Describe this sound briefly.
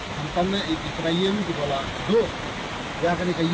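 A person talking over a steady background hiss.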